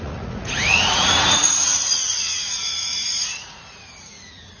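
A handheld power tool spins up with a rising whine about a second in, runs loud for about two and a half seconds, then winds down with a falling whine.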